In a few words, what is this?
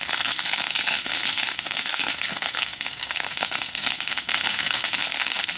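wildfire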